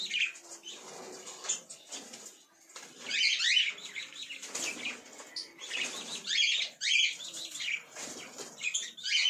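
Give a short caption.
Indian ringneck parakeets flapping and fluttering in wire aviary cages, in repeated irregular bursts of wingbeats, mixed with short sharp squawks and chirps.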